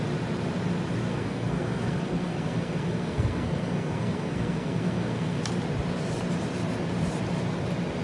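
Steady low room hum and hiss, with a faint tick about six seconds in as the slim DVD drive's casing is handled.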